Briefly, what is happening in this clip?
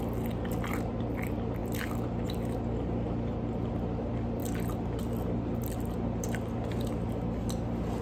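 A person biting and chewing a cheeseburger: faint, irregular mouth clicks and crunches over a steady low hum.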